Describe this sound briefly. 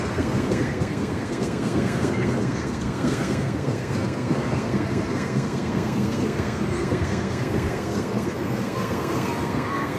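Tank cars of a CN manifest freight train rolling slowly past, a steady noise of steel wheels on the rails as the train crawls through a speed restriction.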